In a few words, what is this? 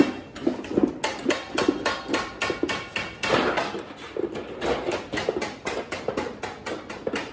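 hammer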